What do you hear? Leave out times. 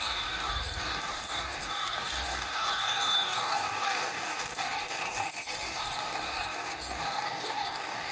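Battery-powered toy train running on its plastic track: the small geared motor whirs steadily, with light rapid clicking and rattling from the wheels and couplings.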